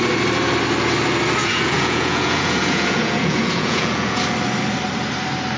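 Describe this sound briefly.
Garbage truck driving off: its engine rises steadily in pitch as it speeds up and grows fainter as it moves away.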